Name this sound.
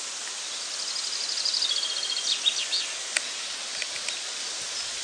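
bird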